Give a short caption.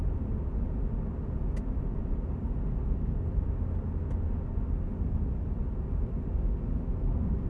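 Steady in-cabin road and engine noise of a Mitsubishi Lancer Evolution X (CZ4A) cruising at expressway speed: a deep, even low rumble with a few faint ticks.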